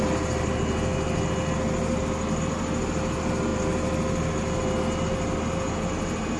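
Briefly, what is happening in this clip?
Farm tractor engine running steadily, heard from inside the cab.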